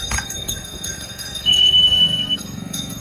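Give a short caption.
A bell rings continuously in rapid strokes over the low noise of people walking in procession.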